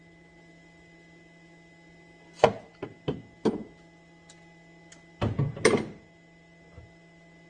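A few sharp knocks and clatters of hand tools and parts being handled: about four around two and a half to three and a half seconds in, then a louder cluster around five and a half seconds in. A steady electrical hum runs underneath.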